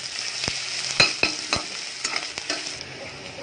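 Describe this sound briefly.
Onions and green chillies sizzling as they fry in hot oil in a pot, stirred with a utensil that knocks and scrapes against the pot.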